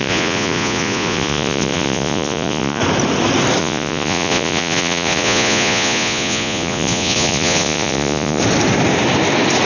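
Sea surf washing onto a sandy beach, a steady rushing noise that swells and eases.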